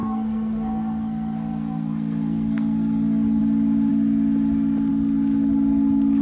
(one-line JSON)
{"title": "water tank, near Parque Cultural de Valparaíso, Chile - sonic activation of a water tank", "date": "2014-12-04 14:09:00", "description": "sonic activation of responding frequencies and resonances in an old water tank during a workshop at Tsonami Festival 2014", "latitude": "-33.05", "longitude": "-71.63", "altitude": "51", "timezone": "America/Santiago"}